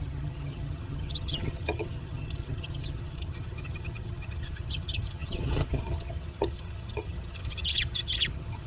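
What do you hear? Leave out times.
Small finches giving short, high chirps at irregular intervals.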